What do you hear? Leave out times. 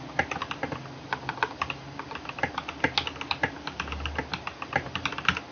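Fast typing on a TKL mechanical keyboard built with hand-lubed JWICK Red linear switches: a dense, irregular stream of key clacks.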